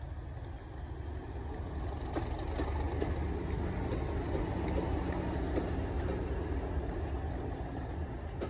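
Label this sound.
diesel locomotive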